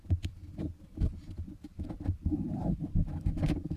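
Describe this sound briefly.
Handling noise from carbon fibre vinyl wrap being rubbed, pressed and smoothed by hand onto a plastic climate control bezel: irregular small clicks, crinkles and light knocks against the workbench.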